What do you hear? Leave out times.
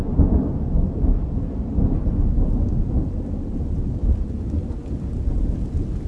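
Thunderstorm.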